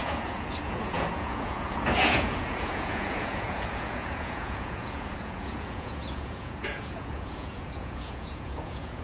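City street ambience: a steady low traffic rumble, with one brief loud whoosh of noise about two seconds in and a few faint high chirps later.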